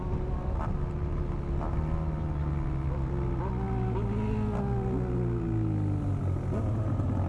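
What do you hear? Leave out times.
BMW R1200 GS Adventure's boxer-twin engine under way with wind noise, its pitch falling and rising several times as the throttle is rolled off and opened again.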